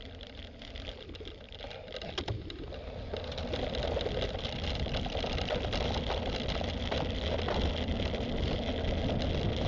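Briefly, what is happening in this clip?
Cyclocross bike ridden over bumpy grass and mud, heard from an onboard camera: a steady rattle and rumble of the bike and tyres on rough ground.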